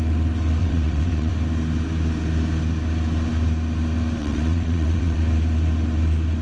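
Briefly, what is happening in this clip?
Single-engine light aircraft's engine and propeller running steadily, heard from inside the cockpit in flight.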